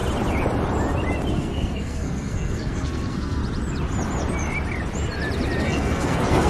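Outdoor ambience: several birds chirping, with a couple of quick trills, over a steady low rumbling noise.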